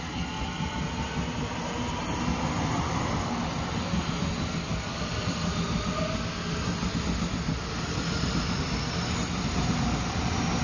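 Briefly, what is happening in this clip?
Taiwan Railway EMU900 electric commuter train running past along the platform.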